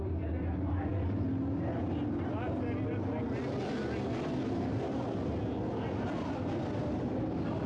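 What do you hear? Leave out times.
Several IMCA Modified race cars' V8 engines running together in a steady drone, with people talking in the background.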